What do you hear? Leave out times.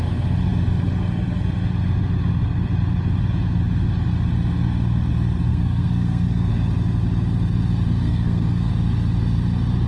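John Deere tractor's diesel engine running steadily with a low, even hum as it works a muddy field.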